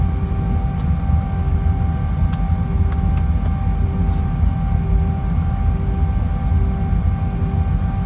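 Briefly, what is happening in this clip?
Airbus A320ceo taxiing with its engines at idle, heard inside the cabin.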